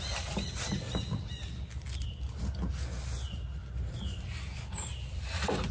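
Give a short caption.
Soft handling noise of braided expandable wire sleeving being pushed and worked down a heavy ground cable.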